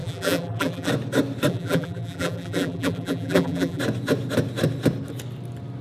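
Bench chisel paring butternut along the floor of a hand-cut dado, pushed by hand in quick short scraping strokes, about four a second, lifting shavings. A single louder knock comes near the end.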